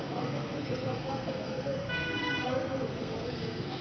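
Indistinct voices talking in the background, with one short vehicle-horn honk of under a second about two seconds in.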